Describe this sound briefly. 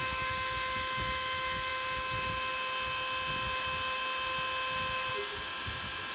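CNC router spindle whining steadily as its small bit mills isolation tracks into a copper-clad circuit board.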